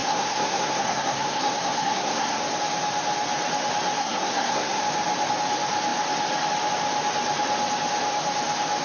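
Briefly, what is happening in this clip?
Automatic spray booth running: a steady hiss of the spray guns and booth air as fluorocarbon coating is sprayed, with a constant mid-pitched whine through it.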